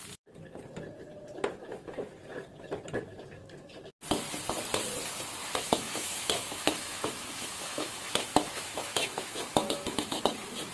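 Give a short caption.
Shallots, garlic and minced chicken sizzling in a hot wok, with a spatula stirring and clicking sharply against the pan. The sizzle breaks off abruptly several times.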